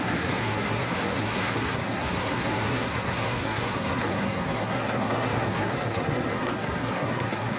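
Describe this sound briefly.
John Deere 8820 Turbo combine's turbocharged diesel engine and machinery running steadily, with faint high whines coming and going over the rumble.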